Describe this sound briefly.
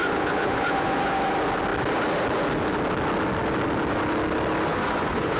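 Racing kart engine heard onboard at racing speed, its pitch rising slowly as it pulls out of corners and easing off in between, over steady rushing noise.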